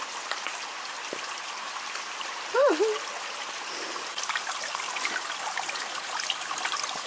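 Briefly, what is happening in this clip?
A small mountain stream trickling over rocks, steady throughout.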